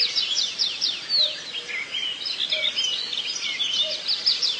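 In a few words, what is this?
songbird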